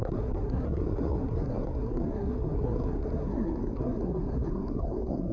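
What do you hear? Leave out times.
Wind rushing over the microphone of a mini spy camera carried on a flying water bottle rocket.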